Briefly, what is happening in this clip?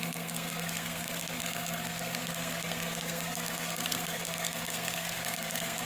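Underwater sound through a hydrophone: the MSC Grandiosa cruise ship's propellers and machinery as a steady low hum with several held tones, growing slightly louder, over scattered crackling clicks.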